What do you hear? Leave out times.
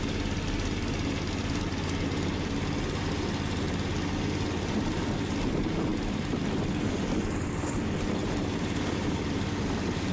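Snow Dog tracked snow machine's small gas engine running steadily as it pulls a loaded sled over packed snow, a constant drone with the noise of the track.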